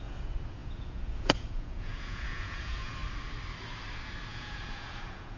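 A golf iron striking the ball on a pitch shot from fairway turf: one sharp click about a second in.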